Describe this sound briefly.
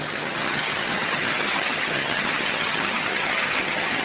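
Steady rush of running water from a creek.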